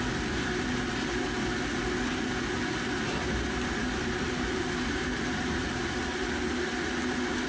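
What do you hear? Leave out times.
Steady hum and whir of a running appliance.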